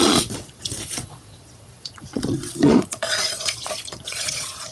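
Sharp clicks near the start and a low knock about two seconds in as the frying pan and wooden chopsticks are handled. Soft, wet chewing and slurping of kimchi noodles follows.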